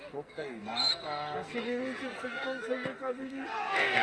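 Spectators' voices talking beside a football pitch, with one short thud about three seconds in as the penalty kick is struck.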